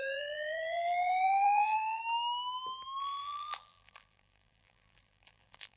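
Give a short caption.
Fire alarm speaker-strobe on a voice evacuation system sounding its slow whoop alert.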